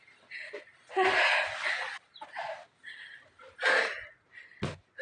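A woman breathing hard and laughing breathlessly, out of breath from exertion, in uneven bursts, with a short sharp knock near the end.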